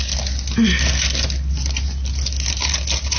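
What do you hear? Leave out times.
Plastic bags and cellophane packaging crinkling and rustling as they are handled, a string of irregular short crackles.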